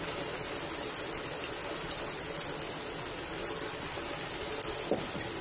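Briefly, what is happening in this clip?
Batter-coated potato balls (aloo vada) deep-frying in hot oil: a steady sizzle dotted with fine crackling pops.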